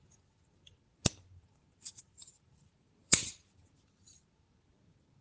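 Hard plastic clicks as a part snaps into place on a CPU cooler's plastic mounting bracket: two sharp clicks about two seconds apart, the second the louder, with a few light ticks of handling between them.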